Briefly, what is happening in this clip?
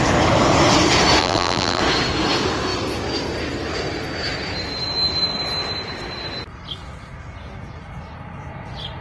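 Jet airliner passing low overhead on landing approach.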